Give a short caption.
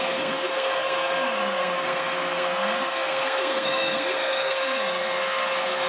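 CNC wood router with a rotary-tool spindle cutting an S into a pine block: a steady high whine over the hiss of the bit cutting wood.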